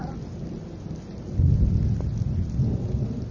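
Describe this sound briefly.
Thunderstorm.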